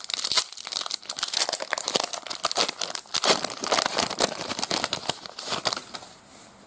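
Foil trading-card pack wrapper crinkling and tearing as it is ripped open by hand, a dense run of fine crackles that dies away about six seconds in.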